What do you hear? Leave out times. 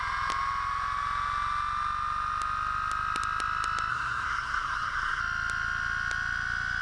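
Electric motor and main rotor of a T-Rex 700 RC helicopter spooling up.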